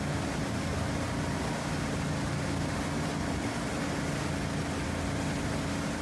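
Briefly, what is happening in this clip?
Motorboat engine running steadily at a constant pitch, under a broad rush of water and wind noise.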